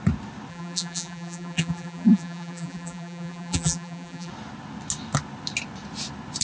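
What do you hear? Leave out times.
Plastic toy bricks clicking as they are pressed together and handled: scattered sharp clicks.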